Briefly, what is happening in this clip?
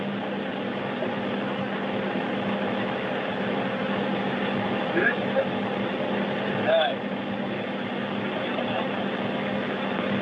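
Steady hum and hiss of the space station module's cabin air-handling equipment.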